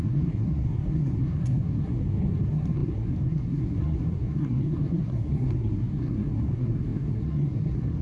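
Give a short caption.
Steady low rumble of a Boeing 777-300ER's GE90-115B turbofans and airflow heard from inside the cabin.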